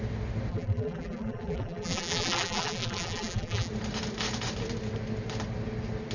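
Paper butter wrapper crinkling as butter is scraped off it with a plastic spatula. A loud rustle comes about two seconds in, followed by scattered light clicks and scrapes, over a steady low hum.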